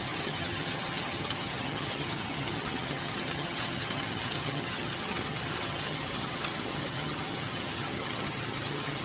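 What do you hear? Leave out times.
Sliced tomatoes sautéing in oil in a stainless steel pot, the sizzle broken by sharp clicks and scrapes of a spatula stirring against the pot.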